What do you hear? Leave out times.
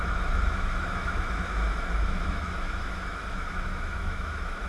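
Steady wash of ocean surf breaking on the beach, with a low, uneven rumble underneath.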